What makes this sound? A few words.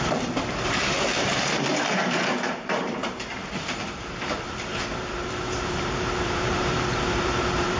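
rubble dumping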